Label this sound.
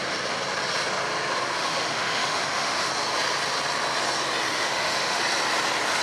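crossing bell, train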